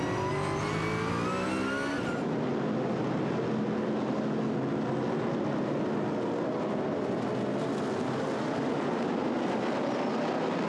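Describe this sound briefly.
A field of GT3 race cars at full throttle: many engines sound at once, their notes climbing through the gears and dropping at each shift, over a dense, steady roar.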